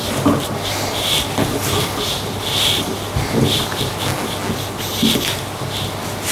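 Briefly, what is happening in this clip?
Hands kneading and mixing dough: soft rubbing and light taps.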